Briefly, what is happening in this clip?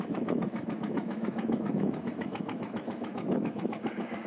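Boat's engine running steadily, with an even, rapid pulse.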